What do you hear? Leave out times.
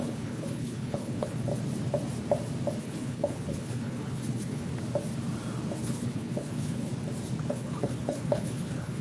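Dry-erase marker squeaking and tapping on a whiteboard as words are written: a faint run of short, irregular strokes over a steady low room hum.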